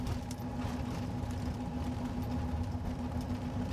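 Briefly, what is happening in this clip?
TU4 narrow-gauge diesel locomotive running under way, its diesel engine loud and steady as heard inside the cab, with frequent short knocks and rattles.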